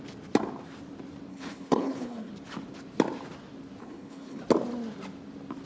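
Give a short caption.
Tennis rally on clay.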